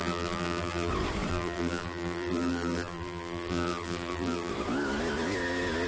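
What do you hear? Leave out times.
Suzuki RM250 single-cylinder two-stroke dirt bike engine under way.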